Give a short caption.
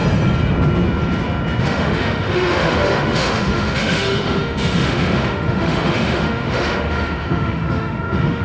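Union Pacific freight train rolling past, its wheels clicking and clattering over the rail joints, with a steady high whine over the rumble.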